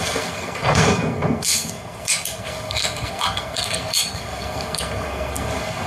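A refrigerator door thuds shut about half a second in, then a run of small clicks ending in a sharp snap as the screw cap of a small drink bottle is twisted open.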